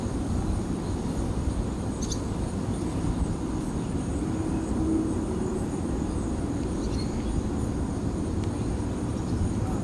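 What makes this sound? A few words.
birds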